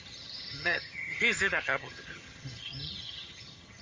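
A man speaking in a few short phrases, loudest about one and a half seconds in, with pauses between them. A faint, high chirring comes and goes in the background.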